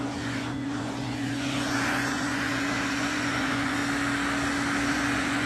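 Vacuum cleaner running with a steady motor hum, air rushing through a pet-grooming brush nozzle as it is drawn through a dog's long coat. The airy rush grows a little louder and brighter about one and a half seconds in.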